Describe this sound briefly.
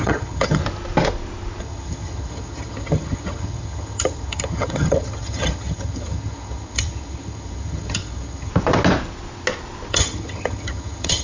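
Irregular clicks, taps and knocks of needle-nose pliers and a screwdriver working on the wiring inside a plastic coffee-maker base.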